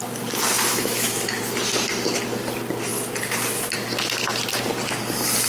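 A person chewing a bite of battered fried fish: faint mouth sounds with scattered small crunches and clicks, a few sharper ones about two-thirds of the way through.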